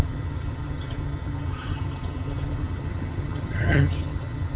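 Steady low electrical mains hum on the recording, with a brief faint noise about four seconds in.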